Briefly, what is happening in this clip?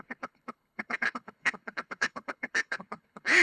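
Rapid mallard-style quacking.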